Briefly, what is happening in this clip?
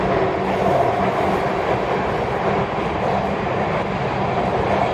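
Sotetsu 8000 series electric train heard from inside the car as it picks up speed.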